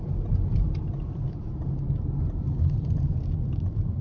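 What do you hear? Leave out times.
Steady low rumble of road and engine noise heard inside the cabin of a moving hybrid car, with a few faint light clicks scattered through it.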